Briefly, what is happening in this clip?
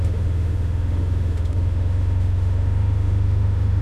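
Side-by-side utility vehicle's engine running steadily as it drives along a wooded track, a deep even rumble with a fast regular pulse.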